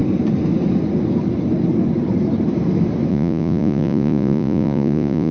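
Steady airliner cabin noise on landing approach: an even low rumble of engines and rushing air, heard from inside the cabin.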